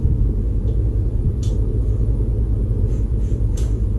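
A few short clicks and taps from speaker wire and cables being handled, over a steady low hum.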